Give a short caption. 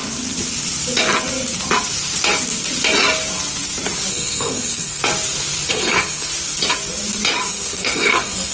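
Chopped garlic and red onion sizzling in oil in a wide aluminium kawa (wok).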